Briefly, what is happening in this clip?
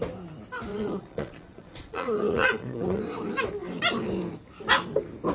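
Great Dane puppies play-fighting.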